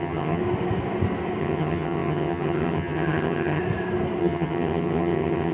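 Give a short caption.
A steady mechanical hum with a fixed low tone, running evenly with no break.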